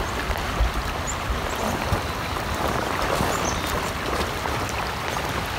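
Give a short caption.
River current flowing over a shallow, rippled stretch: a faint, steady rush of water.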